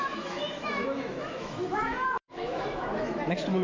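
Several people talking at once in a busy hall, speech and chatter overlapping. About two and a half seconds in, the sound cuts out for a moment and then resumes.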